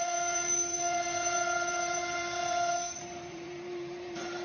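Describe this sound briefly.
ATC CNC router running.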